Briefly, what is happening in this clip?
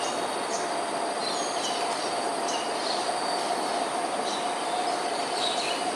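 Outdoor ambience after rain: a steady hiss under a constant high insect drone, with many short, high bird chirps scattered throughout.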